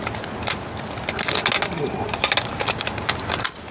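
Hard plastic parts of a Bandai MagiKing combiner toy clicking and tapping against each other as the folded Magi Phoenix piece is worked into place as the robot's chest: a scattered run of short, sharp clicks.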